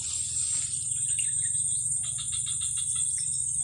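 Steady high-pitched insect drone from the grass, over a low background rumble, with a short run of rapid chirps about two seconds in.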